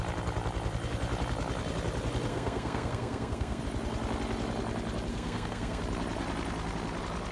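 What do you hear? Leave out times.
CAL FIRE Bell UH-1 Huey firefighting helicopter hovering low over water, refilling its tank through a hanging snorkel hose. Its two-blade main rotor beats in a rapid, even pulse over the steady drone of the turbine engine.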